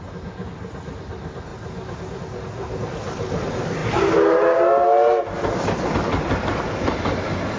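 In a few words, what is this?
steam train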